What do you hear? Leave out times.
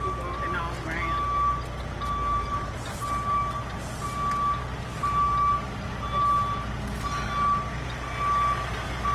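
Semi truck's reversing alarm beeping at an even pace over the low running of its diesel engine as it backs up.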